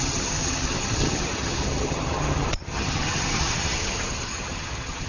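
Steady outdoor background hiss with no clear source, broken once by a single sharp click about three seconds in.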